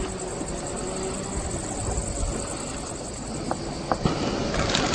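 Insects chirring steadily in a high, finely pulsing drone, with footsteps starting up near the end.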